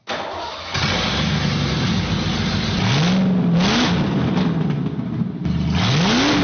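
1989 Mustang LX's 5.0 302 V8 running through straight headers, loud and rough, revved twice with the pitch sweeping up and dropping back, about two and a half seconds in and again about five and a half seconds in.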